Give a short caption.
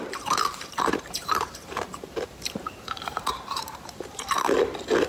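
Clear ice pop on a wooden stick being bitten and crunched between the teeth in quick, sharp bites.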